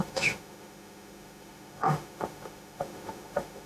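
Small plastic bottles being handled: brief squeaky sounds in the first half-second, then a sharp click about two seconds in, the loudest sound, followed by a few lighter clicks and taps. The bottles are the clear plastic spray bottle and the glycerin dropper bottle.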